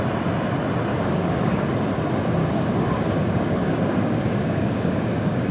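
Ocean surf breaking on a pebble beach: a steady, even rush of waves.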